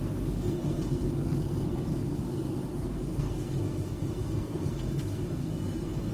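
Jet airliner cabin noise in flight: a steady low rumble of engines and airflow.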